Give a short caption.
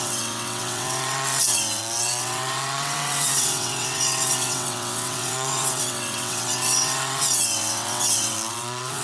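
Shoulder-slung petrol brush cutter running at high revs, its engine pitch dipping and recovering again and again as the blade takes load cutting through tall, thick grass, with the hiss and swish of the cut grass over it.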